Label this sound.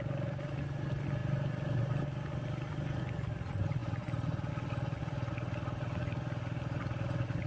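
vehicle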